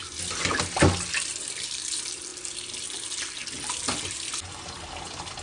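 Kitchen tap running into a stainless steel sink while raw chicken pieces and a plate are rinsed under the stream, with several knocks of the plate and bowl against the sink, the loudest about a second in. The splashing hiss softens a little near the end as the stream falls into the bowl of chicken.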